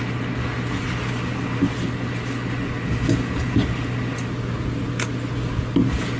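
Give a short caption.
Handling noise from crafting: about six short soft knocks and clicks as yarn, scissors and a stuffed crochet piece are handled and set down on a cloth-covered table.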